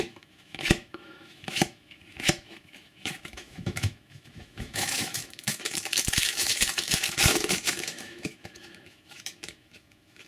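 A few sharp flicks and snaps of trading cards being handled, then a foil Topps Match Attax booster pack torn open with a crinkling rip lasting about three seconds, starting about four and a half seconds in.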